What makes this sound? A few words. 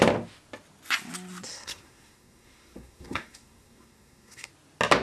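scissors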